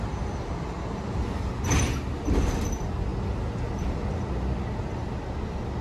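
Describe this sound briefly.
Cabin ride noise of a New Flyer Xcelsior XDE60 hybrid articulated bus under way.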